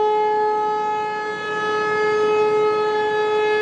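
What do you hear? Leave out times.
ASC Tempest T-135 rotating electromechanical outdoor warning siren sounding a steady single-tone alert. The pitch holds level while the volume swells and fades slowly as the horn rotates toward and away from the listener.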